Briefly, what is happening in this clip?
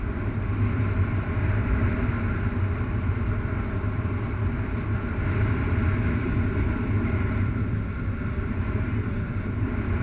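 Airflow rushing past the camera microphone in paraglider flight: a steady wind rumble with slow swells.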